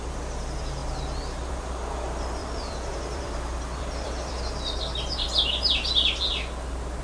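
Birds chirping, with a louder flurry of rapid, quickly falling chirps about five seconds in, over a steady low hum.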